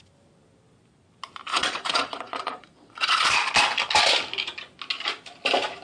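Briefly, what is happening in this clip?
Metal clicks and clatter from an H&K HK4 pistol being handled and worked by hand against a hard surface.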